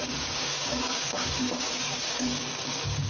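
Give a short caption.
Chopped onions, tomatoes, ginger and green chillies sizzling in hot oil in an aluminium pressure cooker while being stirred with a metal spoon, which scrapes and knocks against the pot now and then.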